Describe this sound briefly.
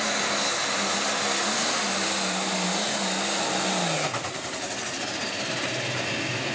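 Light Pro Stock pulling tractor's turbocharged diesel engine running flat out under the load of a weight-transfer sled.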